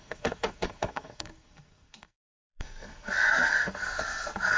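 A quick run of about eight light clicks as small plastic toy figures are tapped and set down on a tabletop. After a cut, a steady hiss.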